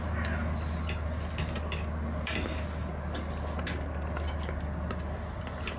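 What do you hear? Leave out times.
A man chewing a fresh fig with its skin, close to the microphone.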